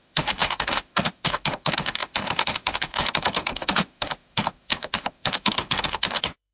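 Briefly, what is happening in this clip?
Typing on a computer keyboard.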